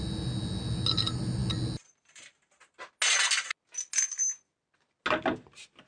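A steady hum with a few faint ticks, cut off abruptly about one and a half seconds in, then copper pipes, fittings and a vacuum pump being handled on a steel milling-machine table: short, sharp metallic clinks and scrapes, the loudest a bright ringing clink about three seconds in, and a cluster of knocks near the end.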